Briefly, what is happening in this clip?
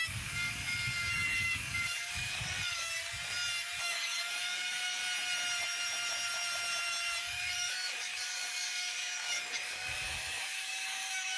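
Handheld rotary tool running at high speed with a steady whine, its bit rubbing and scouring metal parts of a cordless drill.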